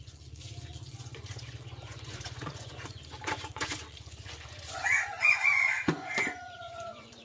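A rooster crowing once in the second half, a long call that ends on a drawn-out falling note. Before it, a steady low hum runs under water pouring from a hose into a basin, and a couple of sharp knocks of metal and plastic dishes come near the crow.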